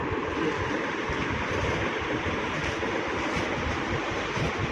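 Steady rushing background noise with a few faint crinkles of plastic packaging as the wrapped track pants are handled.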